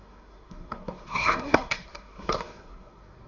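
Small hard objects clinking, clicking and rubbing against each other, as when tools are rummaged through, with a few sharp clicks between about a half and two and a half seconds in and one more near the end.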